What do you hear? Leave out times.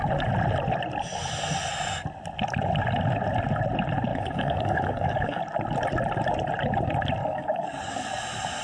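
Scuba regulator breathing heard underwater.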